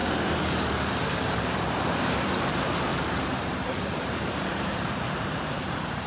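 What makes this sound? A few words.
go-kart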